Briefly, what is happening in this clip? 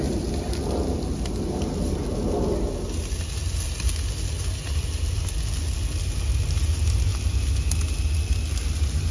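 Skewered beef short ribs sizzling over a fire, with fat hissing and the fire crackling in small ticks, under a steady low rumble.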